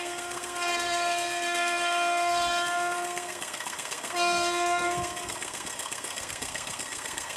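Horn of an Indian Railways WAP-7 electric locomotive: one long steady blast of about four seconds, then a short blast about a second later, over the running noise of the approaching train.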